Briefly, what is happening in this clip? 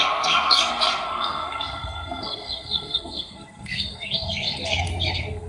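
Small birds chirping in quick runs of notes, in two bouts.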